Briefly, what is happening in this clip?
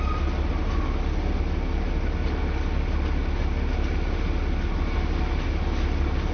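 Diesel locomotive hauling a train of bulk tank wagons slowly past, its engine giving a steady low hum.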